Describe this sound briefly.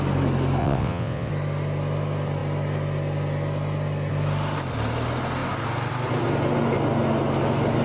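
Riding lawn tractor's engine running under load, its mower deck chopping through dense tall grass with a steady rushing noise.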